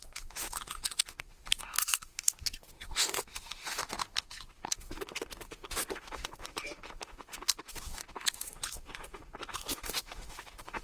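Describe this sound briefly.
Close-miked eating sounds: a person chewing shrimp and braised squid, giving a dense, irregular run of mouth clicks and crunches.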